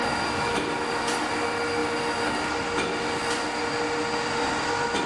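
Crossley horizontal stationary mill engine running steadily, with a constant mechanical hum and pairs of sharp clicks from its valve gear repeating about every two seconds.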